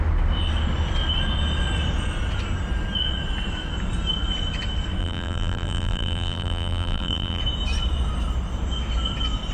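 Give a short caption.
Outdoor ambience: a long, thin, high-pitched squeal holds steady for most of the stretch.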